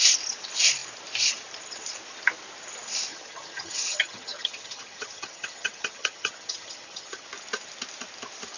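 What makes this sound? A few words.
insects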